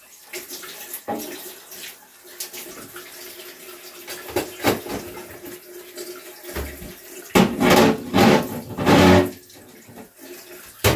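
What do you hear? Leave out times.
Kitchen tap running into a stainless steel sink while dishes are washed by hand, with knocks and clatter of dishes against the sink.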